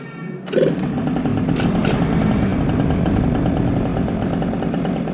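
Yamaha Jog two-stroke scooter engine of a mini bike running, getting louder about half a second in and then holding steady. By the owner's judgement it runs fine even after two months left standing.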